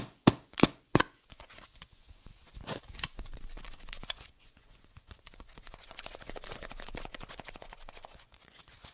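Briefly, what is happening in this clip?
Thin printed foil wrapping being crinkled and pressed in the hands.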